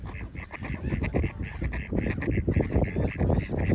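Mallard ducks quacking in a quick run of short calls.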